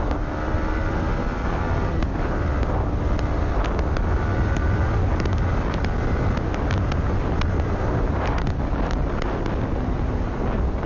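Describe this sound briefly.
Yamaha motorcycle engine pulling at speed in fifth gear.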